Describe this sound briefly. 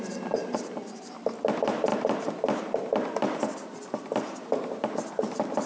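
Marker pen writing on a whiteboard.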